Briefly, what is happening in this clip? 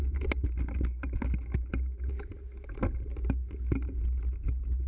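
Riding noise from a bicycle on city pavement: steady low rumble of wind and road on a bike-mounted camera's microphone, with sharp clicks and knocks from the bike over bumps several times.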